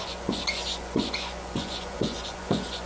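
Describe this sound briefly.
Marker writing on a whiteboard: a string of short, faint strokes and taps as a word is written out letter by letter.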